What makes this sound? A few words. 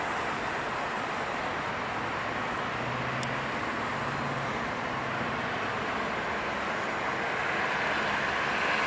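road traffic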